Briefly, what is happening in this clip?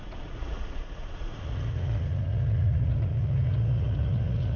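Four-wheel-drive vehicle driving, its engine running with rough road and wind noise.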